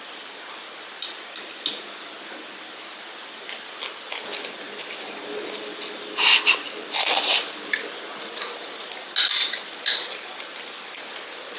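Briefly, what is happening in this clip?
Eating at the table: a wooden spoon clacking and scraping inside an earthenware pot of soft tofu stew, with scattered light clicks of tableware.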